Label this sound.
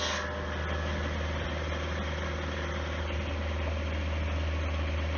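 sawmill engine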